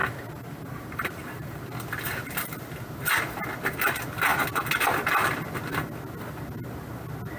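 Plastic trading-card pack wrapper crinkling and tearing as the pack is opened by hand, a run of short crackles from about one and a half to five and a half seconds in.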